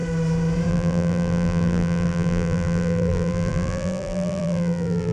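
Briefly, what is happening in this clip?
FPV quadcopter's brushless motors and propellers whining, the pitch wavering up and down with the throttle.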